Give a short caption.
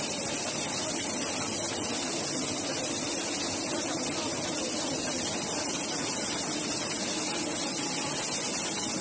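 Two-stage plastic bag pelletizing line running: electric motors and extruder giving a steady, loud hiss and hum that does not change.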